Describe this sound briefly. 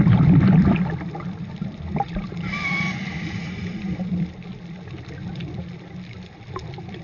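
Diver's scuba regulator underwater.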